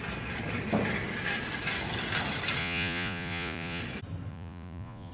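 Outdoor street noise: a loud, even hiss that swells and then fades, cut off abruptly about four seconds in, leaving quieter outdoor ambience.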